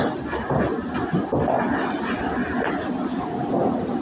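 Pages of a book being leafed through and handled: several short paper rustles and light knocks.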